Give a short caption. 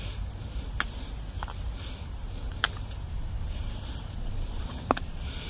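Steady high-pitched insect chirring, with scattered light clicks and taps over it.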